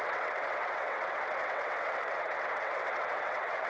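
Steady hiss of static from a VHF radio receiver tuned to the International Space Station's downlink, with no voice on the channel: the gap while the ground station answers on the uplink, which this receiver does not pick up.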